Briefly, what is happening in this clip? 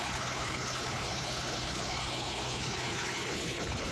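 Walk-behind tractor's small air-cooled petrol engine running steadily while the machine drives along the road.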